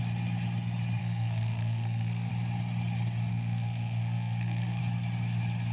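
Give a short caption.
Rice combine harvesters running at work in the paddy: a loud, deep, steady engine drone with the harvester's machinery.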